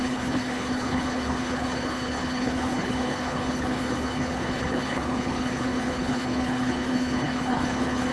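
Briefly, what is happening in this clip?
Oakes stainless steel slurry mixer running on its electric motor drive, a steady hum. It has one strong low tone and fainter, higher steady whines, with no change in speed.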